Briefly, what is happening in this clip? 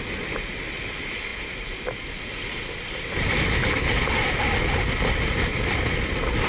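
Force 7 gale wind and breaking seas rushing past a small sailboat's hull, with wind buffeting the microphone.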